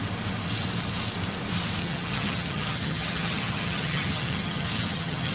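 Beef roast sizzling as it browns in olive oil in a hot cast-iron skillet. The sizzle swells about half a second in as the meat is turned with a fork, over a steady low hum.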